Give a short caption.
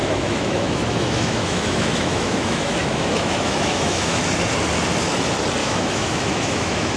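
Steady hiss of rain and of car tyres on a wet city street, with traffic passing.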